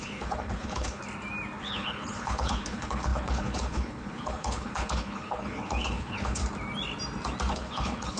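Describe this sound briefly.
Typing on a Mac laptop keyboard: quick runs of key clicks in bursts.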